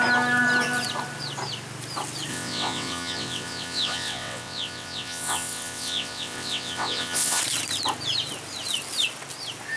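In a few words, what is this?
chick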